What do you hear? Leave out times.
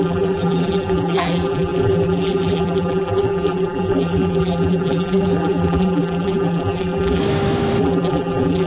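Philicam automatic-tool-change CNC router running: a steady machine hum with one constant tone.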